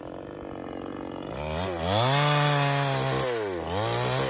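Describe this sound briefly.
Petrol chainsaw cutting through tree branches.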